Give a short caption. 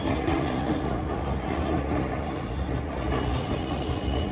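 Steady rumble and rattle of a moving vehicle.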